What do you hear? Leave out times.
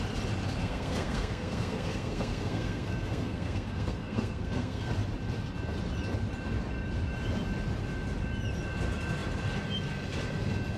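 Double-stack intermodal well cars rolling past close by: a steady, heavy rumble of steel wheels on rail, with a thin, steady, high-pitched squeal from the wheels running over it.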